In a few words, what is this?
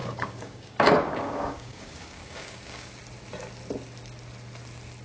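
frying pan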